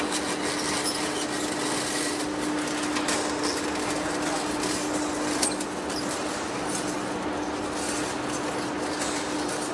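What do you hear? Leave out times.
Heavy-duty lathe turning a large rusty metal workpiece with the tool cutting its face: a steady machine noise with a constant hum, a rough hiss of cutting and scattered clicks.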